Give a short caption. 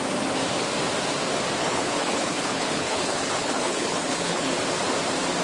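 International Baler TR12-T100 two-ram cardboard baler and its high-pressure hydraulics running loud and steady.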